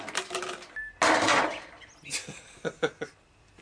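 A hammer knocking on a sheet-metal panel, with a loud clattering crash about a second in as a plastic baby doll is knocked off its feet and lands on the metal, followed by a few lighter knocks.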